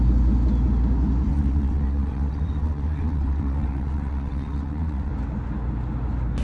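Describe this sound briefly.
Lowered Chevrolet C1500 pickup's engine running as the truck creeps along at low speed.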